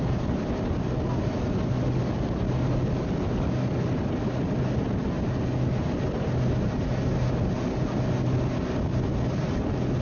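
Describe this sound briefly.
Motorboat engine running steadily at cruising speed, a constant drone, with water rushing past the hull and wind buffeting the microphone.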